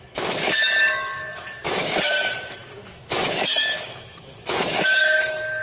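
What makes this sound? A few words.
shotgun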